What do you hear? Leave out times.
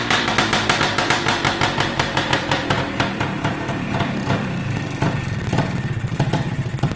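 1974 Kawasaki KT250 single-cylinder two-stroke trials bike engine running just after start-up.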